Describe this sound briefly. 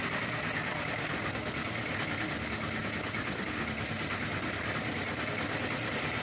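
Reversible concrete mixer's engine running steadily.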